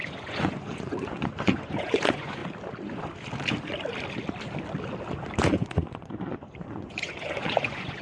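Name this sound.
water splashing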